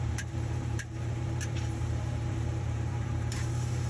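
A gas wok stove runs with a loud, steady low rumble under a large wok of stir-frying noodles. A metal spatula clicks sharply against the wok a few times in the first two seconds, and a brighter sizzling hiss comes in near the end.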